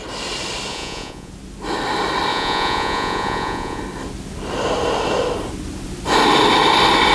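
A person breathing audibly close to the microphone: four rushes of breath, each about one to two and a half seconds long, the last a half, about five and a half seconds in, the loudest.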